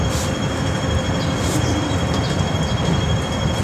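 Steady low rumble of city background noise, with a faint, steady high-pitched tone running through it.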